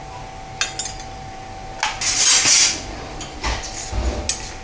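Metal-on-metal clinks and clatter of a small steel bowl against a stainless-steel kadhai, with a sharp clink about two seconds in followed by the loudest clatter, then a few lighter knocks, over a faint steady hum.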